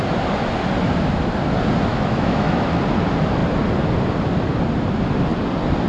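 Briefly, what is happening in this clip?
Steady roar of Pacific surf breaking on the beach, mixed with wind buffeting the microphone.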